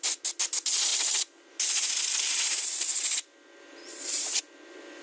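Compressed-air blow gun blasting caked dirt off an old Stihl 015 chainsaw's engine around the carburetor. It gives a string of quick short hisses, then two long blasts, a softer one, and a quick burst again near the end.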